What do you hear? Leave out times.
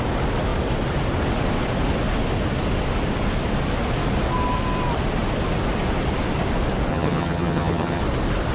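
Loud, steady rush of a river waterfall pouring down, a dense noise heavy in the low end.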